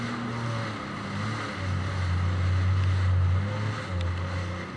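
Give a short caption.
Jet ski engine running under way, its pitch rising and falling with the throttle, over a steady hiss of water spray.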